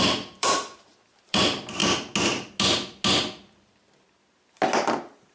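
Hammer blows on a thin metal strip clamped in a bench vise, bending it over the jaw: eight quick strikes, then a last one after a short pause. Each blow gives a sharp metallic smack with a brief ring.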